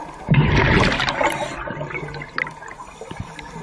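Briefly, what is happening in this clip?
A diver breathing through an underwater regulator.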